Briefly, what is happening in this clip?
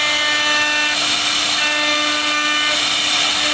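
CNC router spindle running at a steady pitch while its carving bit cuts into a wooden board, with a constant cutting hiss. Short whining tones at shifting pitches come and go over it.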